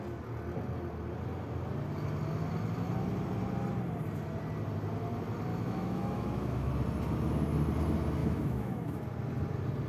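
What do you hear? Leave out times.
Scania DC9 Euro 6 five-cylinder diesel engine of a Scania K320IB coach running under way. Its note rises and drops several times as the Scania Opticruise gearbox changes gear.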